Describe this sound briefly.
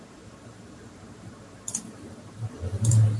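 A few faint, scattered computer mouse clicks as menu items are selected.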